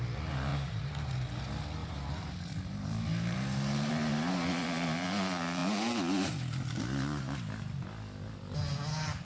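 Enduro motorcycle engine revving hard as a rider approaches on the dirt track, the pitch and loudness climbing to a peak about six seconds in and then falling away as it passes. A lower engine note runs underneath, and a short rush of noise comes near the end.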